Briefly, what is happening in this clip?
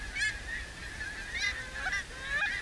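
A large flock of lesser Canada geese calling at a distance: a steady chorus of many overlapping honks and cackles.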